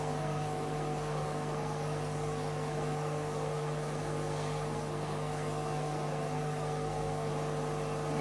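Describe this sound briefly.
Steady electrical mains hum with a low hiss underneath, with no speech.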